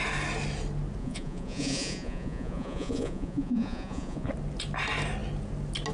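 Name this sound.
slurping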